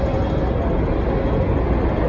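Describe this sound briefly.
Steady city street traffic rumble.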